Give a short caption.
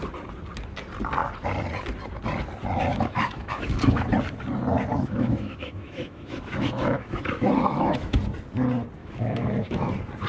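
Golden retriever puppies play-fighting.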